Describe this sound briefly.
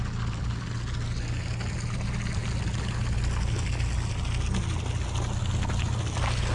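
Water splashing and sloshing as a hooked bluefin tuna thrashes at the surface beside the hull while it is gaffed, over the steady low drone of the sportfishing boat's engine.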